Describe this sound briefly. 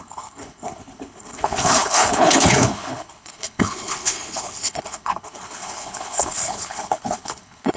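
Kittens' paws and claws scrabbling and tapping on a wooden floor as they play, in faint scattered scratches and clicks.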